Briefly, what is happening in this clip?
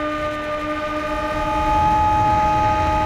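Motor and propeller of a radio-controlled model airplane, heard from a camera on board.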